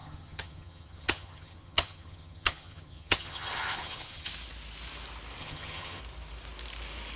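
Five sharp knocks, evenly spaced about two-thirds of a second apart, followed by a rustling hiss, over a low rumble like wind on the microphone.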